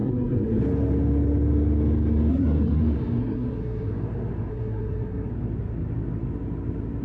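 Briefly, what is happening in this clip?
Car engine and road noise heard from inside the cabin while driving: a steady low rumble, with the engine's pitch rising and falling as the speed changes.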